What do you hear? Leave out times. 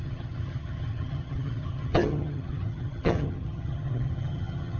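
Heavy diesel engine of earthmoving machinery running with a deep rumble, with a few sharp knocks.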